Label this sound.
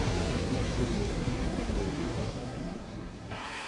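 ocean waves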